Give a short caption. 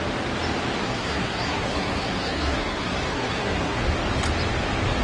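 Steady rushing noise.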